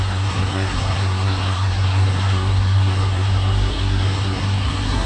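A steady engine-like hum running without a break.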